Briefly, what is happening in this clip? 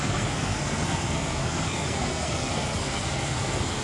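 Muddy flash-flood water rushing in a steady, even noise with a low rumble underneath.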